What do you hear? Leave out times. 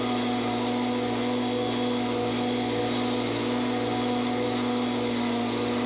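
Commercial stand-on mower's engine running at a steady, unchanging pitch while mowing, heard close from a camera mounted on the mower.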